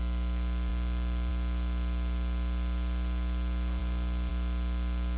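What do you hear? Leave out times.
Steady low electrical mains hum with faint hiss from the sound system, unchanging throughout.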